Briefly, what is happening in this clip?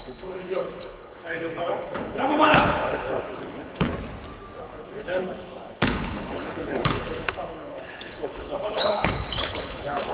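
Live court sound of an indoor basketball game: a basketball bouncing on a wooden floor, with sneakers squeaking in short high squeaks and players calling out indistinctly, echoing in a large sports hall.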